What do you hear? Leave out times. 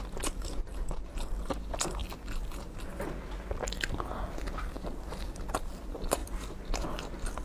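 Close-miked eating of a soft steamed bun with kelp filling: irregular bites, wet chewing and lip smacks. A steady low hum runs underneath.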